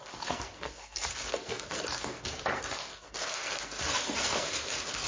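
Plastic wrap and cardboard packing inserts crinkling and rustling as a boxed lamp is handled and unpacked, irregular crackles that grow denser and more continuous about three seconds in.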